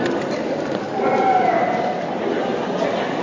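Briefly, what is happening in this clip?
A dog barking again and again.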